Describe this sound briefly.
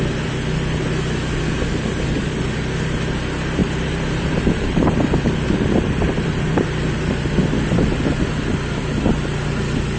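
Vehicle engine running at a steady speed, with wind rushing over the microphone as it moves along the road.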